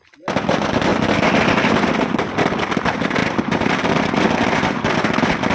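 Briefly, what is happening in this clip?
A long string of firecrackers (a Diwali ladi) going off.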